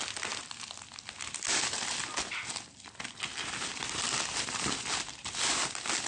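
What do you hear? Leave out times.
Packaging being handled and opened, crinkling and tearing irregularly, with a few sharper crackles.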